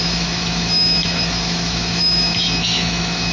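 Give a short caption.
Steady mechanical hum of running laboratory equipment, with a constant high-pitched whine over it and a few light clicks scattered through.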